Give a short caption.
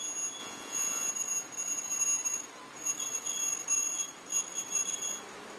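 EP07 electric locomotive pulling a passenger train away from the station, with intermittent high-pitched squeals.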